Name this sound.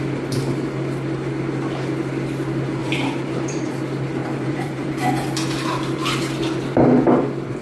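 glass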